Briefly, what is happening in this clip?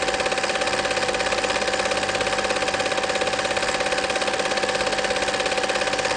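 Home-movie film projector running steadily: an even mechanical clatter of the film transport with a steady tone through it.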